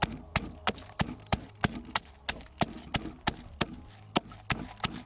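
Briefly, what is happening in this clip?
A knife or cleaver chopping on a wooden cutting board.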